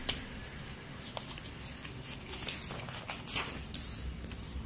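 Sheets of paper being handled and shifted, with light rustling and scattered small clicks, and a sharp tap about a third of a second in.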